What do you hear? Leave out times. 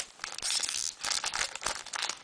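Foil wrapper of a Pokémon trading card booster pack crinkling and tearing as it is pulled open by hand. The crackling is busy and irregular.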